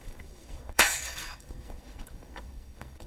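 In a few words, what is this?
fork on plate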